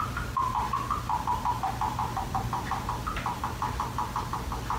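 Vegetable oil glugging out of a plastic bottle into a glass measuring cup: a faint, quick run of gurgling glugs, about six a second, as air bubbles back into the bottle.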